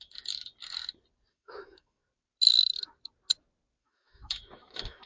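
Light metal clicks, short squeaks and knocks of a galvanized pipe fitting being handled and tightened on the coop's top rail, coming in brief scattered bits rather than a steady sound.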